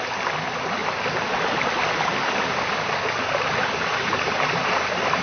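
Shallow forest river running over rocks: a steady rush and splash of flowing water.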